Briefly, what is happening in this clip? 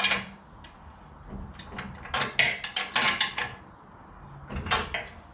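A wrench tightening a bolt through a steel crossbar and wooden board, clinking and clattering against the metal in a few short bursts.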